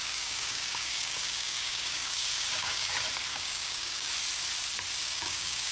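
Chopped tomatoes, onion and ground spices sizzling in a frying pan, stirred with a wooden spoon that now and then taps and scrapes against the pan.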